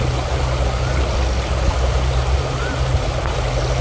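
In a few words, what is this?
ambient noise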